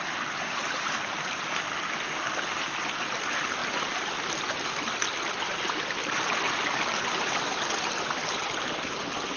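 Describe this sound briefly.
Shallow stream of clear water running over stones, a steady rushing and babbling.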